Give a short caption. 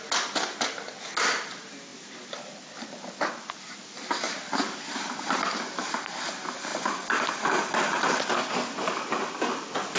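Plastic clatter of a toddler's ride-on toys.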